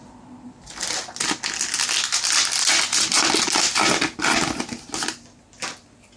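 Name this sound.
card pack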